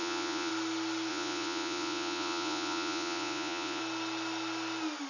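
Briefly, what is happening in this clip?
Makita trim router mounted on a CNC machine, switched on and running free with no cut.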